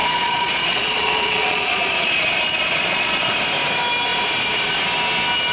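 A live band's wall of amplified noise: a steady roar of distortion with held high feedback tones ringing over it. Low bass-range notes come in near the end.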